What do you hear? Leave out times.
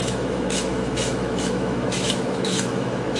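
Large kitchen knife shaving thin slices off a hand-held cucumber.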